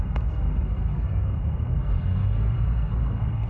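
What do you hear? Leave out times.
Steady low outdoor rumble.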